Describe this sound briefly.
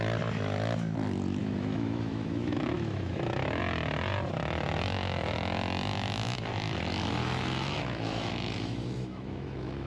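Dirt bike engines revving as enduro riders ride past, the pitch rising and falling with the throttle.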